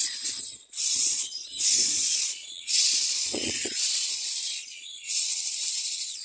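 Common myna nestlings begging with harsh, hissing rasps, repeated in bursts from under a second to about two seconds long with short breaks between them.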